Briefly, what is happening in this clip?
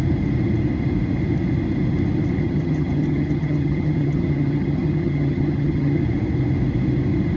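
Steady cabin noise inside a Boeing 737-900ER in flight: a deep, even rumble of airflow and its CFM56 jet engines, with a thin steady whine above it.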